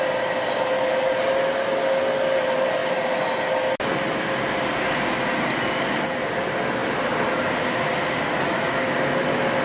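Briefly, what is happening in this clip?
Several stationary steam engines running together in an engine hall.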